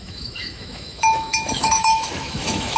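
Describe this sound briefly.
A livestock bell clanking over and over at one pitch, irregularly, as the animal moves.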